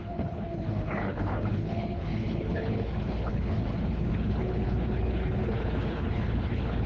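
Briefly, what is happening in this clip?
Bobcat S300 skid-steer loader's diesel engine running steadily.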